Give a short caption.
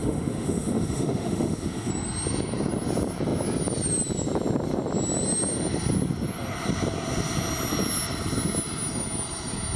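A radio-controlled model jet's engine gives a high whine that wavers in pitch.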